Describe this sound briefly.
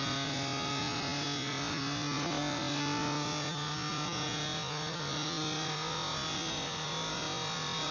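String trimmer (weed eater) motor running steadily at speed, a loud, even buzz that does not rise or fall.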